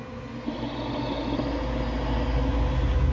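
A low rumble that swells for about three seconds, then cuts off suddenly.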